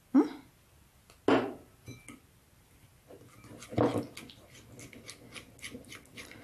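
A few sharp knocks as a small plastic paint bottle is handled and set down on a table, in the first two seconds and again about four seconds in. After that come faint quick ticks of paint being stirred into glue in a bowl.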